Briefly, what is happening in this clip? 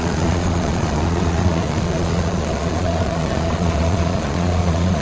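Kubota DC-70 Plus combine harvester running steadily as it harvests standing corn: a steady, loud hum of its diesel engine and working machinery.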